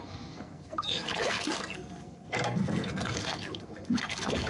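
A hooked Spanish mackerel splashing and thrashing at the water's surface beside the boat as it is pulled up by the leader, in about three splashy bursts.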